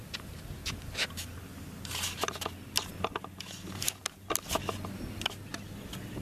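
Tennis warm-up rally: racquet strikes and ball bounces heard as scattered sharp pops over a steady low wind rumble on the microphone.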